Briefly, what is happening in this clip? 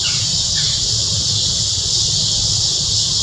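Steady, unbroken chorus of evening insects, a high even trill with no pauses.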